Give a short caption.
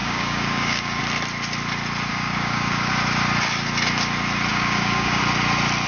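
The engine of a 1998 DR all-terrain brush mower running steadily under load as it cuts brush.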